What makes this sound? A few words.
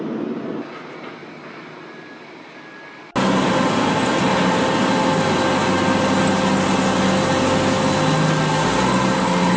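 factory machinery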